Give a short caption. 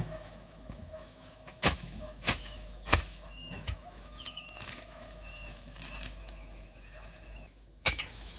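A wooden-handled hand hoe chopping into garden soil.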